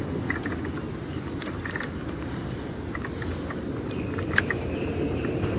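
Outdoor lakeside ambience: a steady low rumble with scattered faint clicks, and a thin high tone that comes in for a second or two past the middle.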